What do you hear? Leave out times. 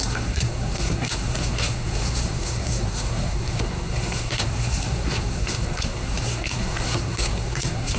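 2019 Bowman baseball cards being flipped through one by one by hand: irregular soft clicks and snaps of card edges sliding off the stack, over a steady low hum.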